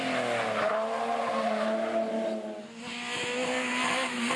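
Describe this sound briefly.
Rally car engines at full throttle, one pass after another: the engine pitch climbs through each gear and drops sharply at each shift or lift, with brief breaks where separate passes are cut together. The cars include a Ford Fiesta rally car, a BMW E30 and a Citroën C2.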